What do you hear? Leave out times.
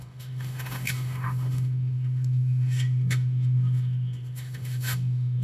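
Shovel blade digging into gravelly road base: a few sharp crunching scrapes and knocks.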